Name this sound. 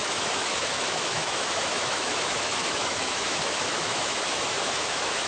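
river water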